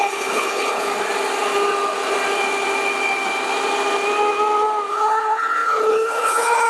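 EGO 56V CS1804 18-inch cordless chainsaw cutting through a log, its electric motor giving a steady whine over the rasp of the chain in the wood. The pitch climbs over the last couple of seconds.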